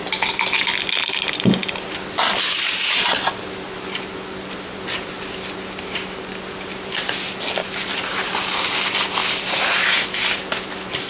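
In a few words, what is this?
chewing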